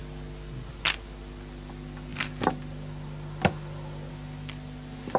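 Mahjong tiles clacking: about six short, sharp clicks at uneven intervals, one pair close together, over a steady low hum.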